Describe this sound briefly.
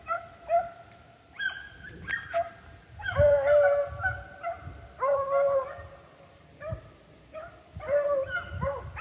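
Rabbit-hunting dogs baying as they run a rabbit's scent trail: a string of drawn-out, pitched bays and short yelps, with more than one dog's voice overlapping at times.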